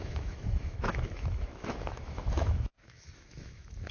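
A hiker's footsteps on loose volcanic rock and cinders, a step roughly every 0.8 seconds. The sound cuts off suddenly about three seconds in, leaving a quieter stretch.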